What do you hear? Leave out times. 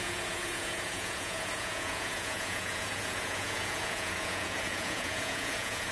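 Band sawmill running with its blade cutting lengthwise through a large teak slab, a steady mechanical drone with the hiss of the cut.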